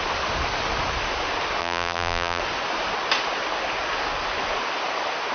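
Steady rushing of a stream, an even hiss with no let-up, with one brief sharp click a little past halfway.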